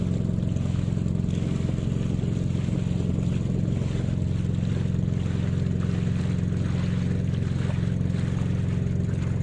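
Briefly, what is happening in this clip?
Boat engine running steadily under way, a constant drone that does not change in pitch or level.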